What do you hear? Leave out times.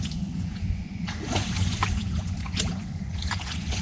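Water splashing and sloshing in irregular bursts as a hooked tench is played close in at the lake margin and brought to the net.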